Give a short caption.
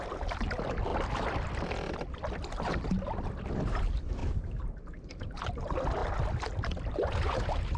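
Kayak paddle blades dipping and splashing in the water, stroke after stroke, heard from on board. The splashing is louder for the first two-thirds and grows quieter later on.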